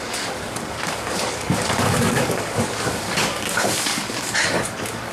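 Pet rats scuffling and scrabbling on a hard floor: irregular light taps and clicks of claws and bodies, with a louder scuffle about two seconds in. This is the jostling of rats being introduced and sorting out dominance.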